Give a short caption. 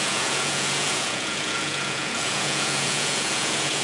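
Homemade belt sander driven by a sewing-machine motor, running with a steel knife blade being ground against the abrasive belt. It starts abruptly. Under a steady motor hum.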